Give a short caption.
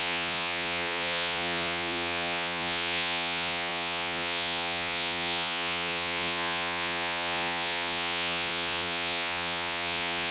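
Heavy rain falling steadily at night, a continuous even hiss without letup.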